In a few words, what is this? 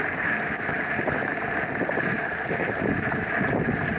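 wind noise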